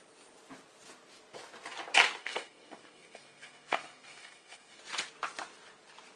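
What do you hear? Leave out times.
Paper being handled: a CD in its paper sleeve and a stack of paper manuals and leaflets shuffled and leafed through, giving irregular rustles and light taps.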